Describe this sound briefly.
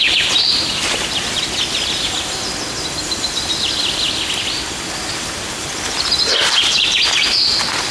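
Small wood campfire of dry sticks crackling with scattered sharp pops.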